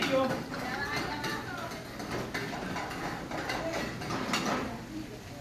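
Metal spoon clinking and scraping against a frying pan on a commercial gas stove, in a few short clicks, under background kitchen voices.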